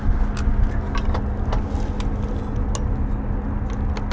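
A few light metallic clicks and taps as a socket on an extension is handled and fitted onto a driveshaft-to-differential flange bolt, over a faint steady hum.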